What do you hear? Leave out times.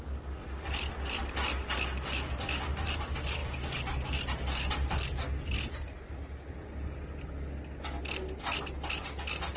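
Ratchet chain binder being cranked to tighten a tie-down chain on a load: fast, even ratcheting clicks in two long runs.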